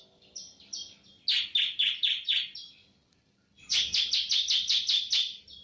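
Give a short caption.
Bar-winged prinia (ciblek) singing loudly in about nine fast phrases of rapidly repeated sharp notes.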